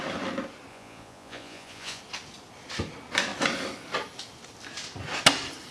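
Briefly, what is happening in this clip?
A hand spreader scraping and smearing TotalFair epoxy fairing compound across a plywood boat hull, in irregular strokes.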